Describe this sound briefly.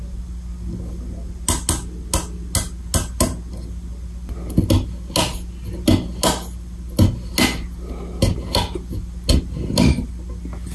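The M1 Garand T105 rear sight's elevation knob being turned by hand, clicking through its detents in irregular runs of short, sharp clicks, a few of them much louder than the rest.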